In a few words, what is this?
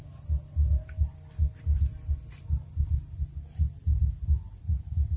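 wind noise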